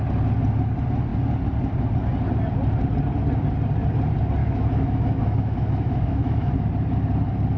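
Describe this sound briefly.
Big exposed engine of a vintage racing car running at a loud, steady idle, with an even low note that holds unchanged throughout.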